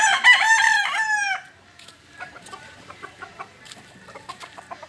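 A rooster crows once, loudly, for about a second and a half, the call falling away at the end. Softer short clucking notes follow, several a second.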